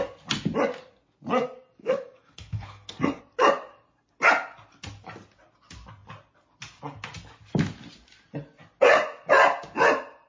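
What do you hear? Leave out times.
A puppy barking at its own reflection in a mirror.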